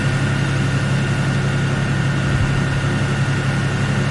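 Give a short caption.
Steady low mechanical drone with constant high whining tones over it, unchanging throughout.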